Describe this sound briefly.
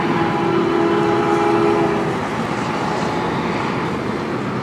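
Diesel locomotive air horn on Union Pacific SD70M #3917, sounding two long blasts for a grade crossing.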